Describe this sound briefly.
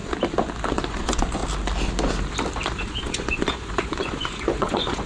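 Eating sounds: utensils clicking and scraping in an aluminium mess tin, with small birds chirping repeatedly.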